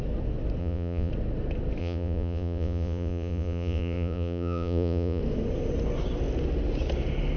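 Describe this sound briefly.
Steady low rumble of city street traffic, with a few sharp clicks and knocks as a bicycle is handled.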